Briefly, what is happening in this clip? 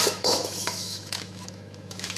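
Metal spoon scraping and clinking against a stainless-steel mixing bowl as vegetable filling is scooped into a plastic bag, the bag crinkling.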